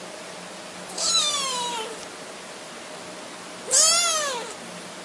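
Young British Shorthair kittens mewing: two drawn-out mews, the first falling in pitch about a second in, the second rising then falling about four seconds in.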